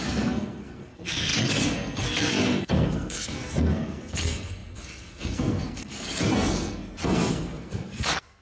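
Irregular heavy thumps and knocks of drywall work, as gypsum board and metal strips are handled and pressed against a metal-stud ceiling frame. There are about eight of them, and they stop near the end.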